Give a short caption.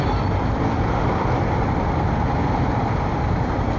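Motorcycle engine idling steadily while stopped, with the low rumble of surrounding street traffic.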